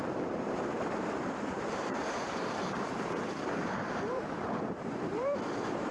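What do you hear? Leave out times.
Wind rushing over a helmet-mounted microphone while a Korua Shapes Pencil snowboard slides and carves down a snow slope, its base and edges hissing through the snow.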